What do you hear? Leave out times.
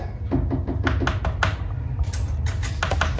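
Irregular light clicks and taps from cockatiels moving about their cage, over a steady low hum.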